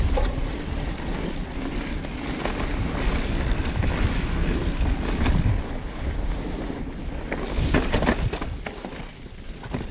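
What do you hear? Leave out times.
Mountain bike riding over a dirt trail: tyre noise on the dirt with frequent short rattles and clicks from the bike over bumps, and wind buffeting the microphone.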